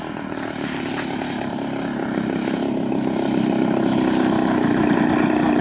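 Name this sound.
model airplane engine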